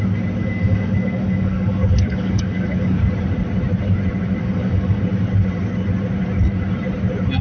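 Steady low rumble of a car being driven, heard from inside the cabin: engine and road noise with an even hum.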